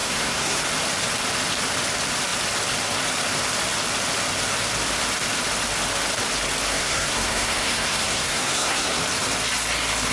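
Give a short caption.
Pork and eggplant stir-frying in a frying pan: a steady sizzle, with a few sharp taps and scrapes of the spatula as it is stirred.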